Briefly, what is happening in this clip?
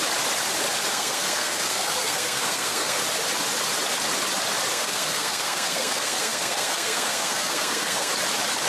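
Small waterfall pouring into a shallow, rocky stream: a steady rush of falling and flowing water.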